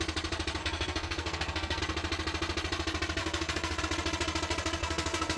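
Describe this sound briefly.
Steady, loud mechanical running noise, engine-like, with its pitch drifting slowly up and down.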